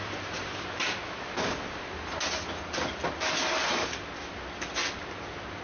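Hard clicks and knocks of tools and parts being handled on a workbench, with a short rattle about three and a half seconds in, over a faint steady hum.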